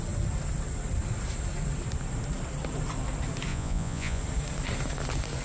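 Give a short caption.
Outdoor background noise: an uneven low rumble with a thin, steady high-pitched whine and a few faint clicks.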